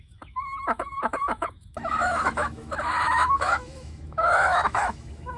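Chickens clucking and calling: a short pitched call about half a second in, then two louder, longer calls at about two and four and a half seconds in.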